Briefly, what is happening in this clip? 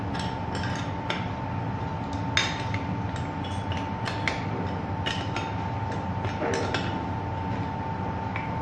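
Steel wrenches clinking and tapping against the flange bolts and nuts of a pump's rubber expansion joint as they are fitted and tightened: irregular, scattered metallic clinks over a steady hum.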